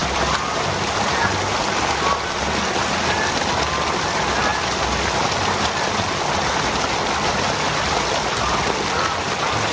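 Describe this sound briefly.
Steady rushing of water, an even hiss-like wash of sound.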